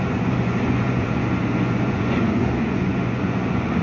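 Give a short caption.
JCB 3DX backhoe loader's diesel engine running steadily under load as the backhoe arm digs, the bucket scraping through soil and stones, with sharp cracks and clunks now and then.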